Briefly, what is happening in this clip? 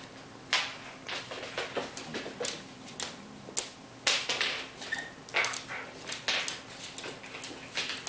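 Irregular clicks and taps of claws on a wooden floor as an African grey parrot and Bengal kittens move about, with a few short breathy hissing noises among them.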